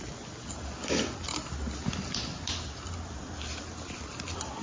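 Metal brake pad clips being pressed and seated into a front brake caliper bracket, making a few sharp metallic clicks and taps between about one and three seconds in.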